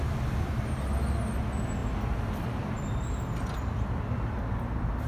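Street traffic noise: a steady rumble of vehicles passing on the street.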